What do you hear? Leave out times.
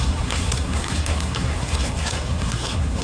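Small paper cards being handled and set down on a tabletop: scattered light clicks and rustles over a steady low room hum.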